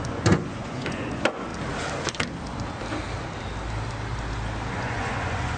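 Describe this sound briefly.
Car engine running steadily at low revs.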